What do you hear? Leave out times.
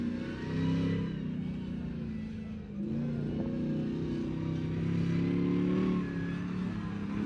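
Monster truck engine revving.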